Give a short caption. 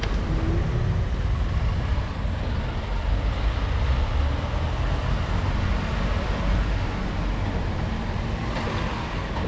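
Electric kick scooter on the move: a steady motor whine over low wind and road rumble.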